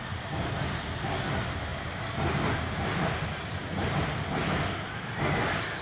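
A Guangzhou Metro Line 3 train, a six-car CSR Zhuzhou electric multiple unit, pulling out past the platform with a loud rumble of wheels and traction motors. The sound eases slightly as the last car passes near the end.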